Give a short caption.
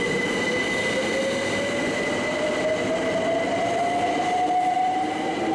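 London Overground Class 378 electric multiple unit pulling out of an underground platform. Its traction motors whine in several tones that rise slowly in pitch as it accelerates, over steady wheel and rail rumble, with a steady high whistle throughout.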